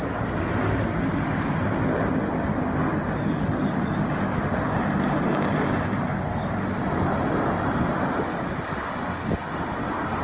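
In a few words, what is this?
jet aircraft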